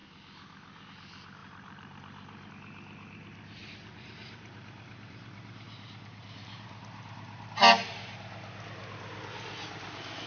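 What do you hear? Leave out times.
A heavy diesel truck approaching and passing at speed.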